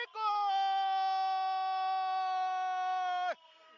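A male football commentator's long, held shout of "goal!", a single steady high-pitched call lasting about three seconds that drops away at the end, greeting a goal just scored.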